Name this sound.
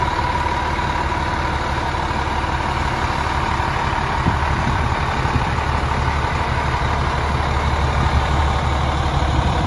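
motorhome engine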